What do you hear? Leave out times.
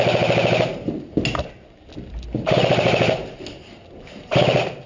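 Airsoft rifle firing on full-auto in a string of short bursts of rapid, even shots.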